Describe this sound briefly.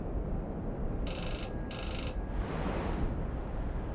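An old desk telephone's bell ringing.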